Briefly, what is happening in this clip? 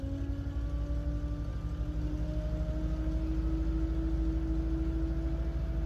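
GMC C7000 dump truck's engine held at raised speed to drive the hydraulic hoist as the loaded bed tips up, a steady tone that climbs a little.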